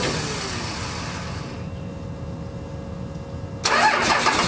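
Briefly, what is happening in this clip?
Straight-piped 1997 12-valve Cummins 5.9 L inline-six diesel cold-starting after three days sitting in freezing weather.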